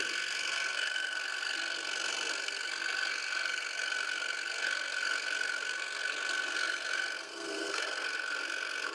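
Scroll saw running, its fine blade cutting through a coin held by friction in a wooden holder, giving a loud, steady whine of several fixed pitches. It cuts off abruptly near the end.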